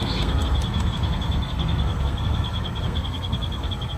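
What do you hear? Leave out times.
Outdoor birdsong.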